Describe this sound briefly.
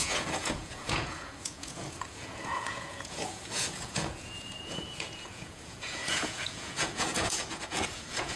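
Thin wooden trim strips around a French door's glass pane being pried loose with a metal 5-in-1 painter's tool: irregular scrapes, clicks and sharp cracks of wood as the tool works into the gap.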